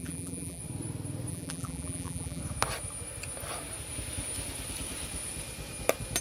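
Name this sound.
spoon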